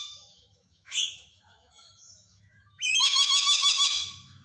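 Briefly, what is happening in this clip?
Black-capped lory screeching again and again.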